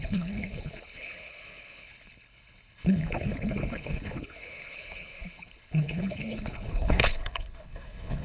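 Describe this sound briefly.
Muffled sounds picked up by a camera held under lake water.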